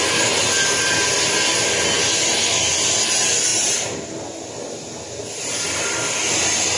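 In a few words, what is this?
spray can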